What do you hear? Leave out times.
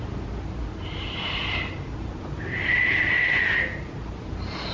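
A woman blowing through pursed lips, trying and failing to whistle: three breathy blows with only a faint thin tone in them, the last one the loudest.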